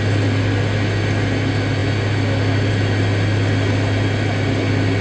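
Steady cabin drone of a taxiing MD-80 airliner, its rear-mounted Pratt & Whitney JT8D engines running at low taxi power, with a strong, even low hum.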